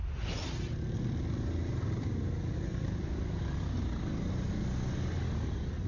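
Quad bike (ATV) engine running steadily under way, heard from on board while riding a sandy forest trail. A short swoosh sounds in the first second.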